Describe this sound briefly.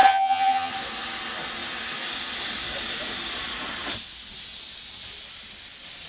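Narrow-gauge steam locomotive hissing steadily with escaping steam.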